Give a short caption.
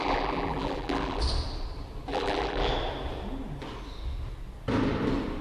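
Squash rally.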